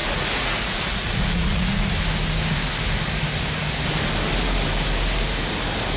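Storm rain and wind, a steady hiss, with a sudden loud crack near the end.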